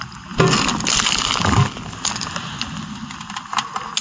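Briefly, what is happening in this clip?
Crackling and snapping of a quarter-inch glaze of ice as an iced-over mailbox is broken open by hand. Scattered small cracks and clicks run throughout.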